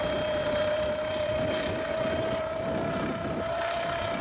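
Drone motors and propellers running steadily under a full payload: a constant high hum over a rough rushing noise.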